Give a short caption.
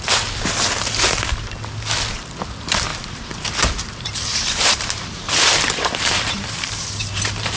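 Footsteps crunching and rustling through a deep layer of dry fallen leaves on a forest floor, at a steady walking pace.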